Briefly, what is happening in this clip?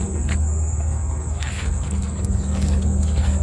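Summer woodland ambience: insects drone steadily at a high pitch, with footsteps on a paved path and a low steady rumble of movement beneath.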